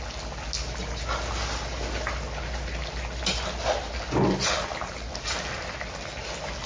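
Steady low hum of a gas burner under a metal wok of simmering curry, with a few light clicks from the cook's utensils against the pan. About four and a half seconds in there is a short low cry.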